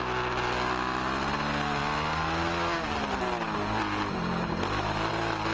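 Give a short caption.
Engine of a small open-wheel race car, heard from onboard, revving up under acceleration and dropping off sharply, over and over, as the car accelerates, shifts and slows for corners and cones.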